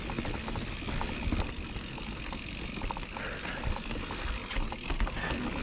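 Mountain bike riding down a dirt trail: steady tyre rumble with frequent clicks and rattles from the bike over bumps, and wind on the microphone.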